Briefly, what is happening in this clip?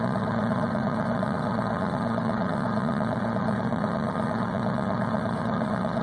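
1990 Ford F-150's 4.9-litre (300 cubic inch) straight-six engine idling steadily in freezing weather shortly after a cold start, heard close to the exhaust pipe under the truck.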